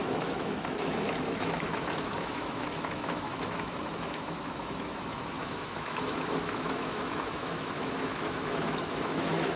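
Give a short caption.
Heavy rain mixed with hail pouring down, a steady hiss broken by a few sharp clicks of hailstones striking.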